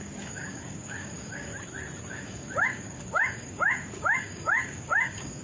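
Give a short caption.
An animal calling.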